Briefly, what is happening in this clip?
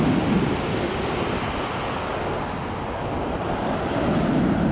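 Rough surf breaking on a pebble beach, with waves crashing in and foaming up the shore.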